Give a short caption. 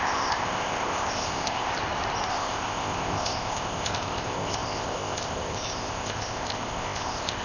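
Sparrows and other small songbirds giving many short, high chirps over a steady background hiss.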